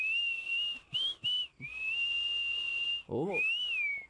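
A man whistling a tune with his lips in several short phrases and one long held note, the pitch wavering slightly with breath. A brief voiced sound cuts in near the end before the whistling picks up again.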